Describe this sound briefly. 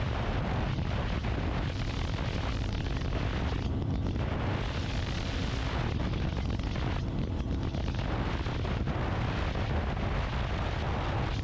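Steady wind rumble buffeting the action-camera microphone on a motorcycle at highway speed, mixed with road and engine noise from a KTM Duke 250.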